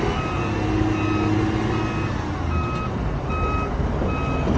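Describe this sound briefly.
A Hidromek backhoe loader's diesel engine running, with a reversing alarm sounding a steady train of beeps. Voices are heard in a quieter stretch.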